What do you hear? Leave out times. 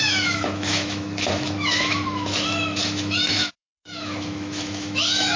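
A cat meowing several times, drawn-out arching meows, over sharp clicks of a fork against a plastic bowl as food is stirred, with a steady low hum behind.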